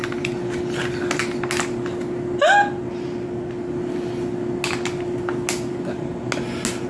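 A steady electrical hum runs under scattered light clicks and taps of things being handled. About two and a half seconds in comes one short vocal sound, like a hiccup.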